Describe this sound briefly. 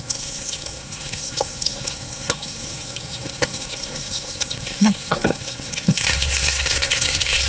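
Breadcrumb- and nori-coated eggplant and ham rolls frying in hot oil in a pan.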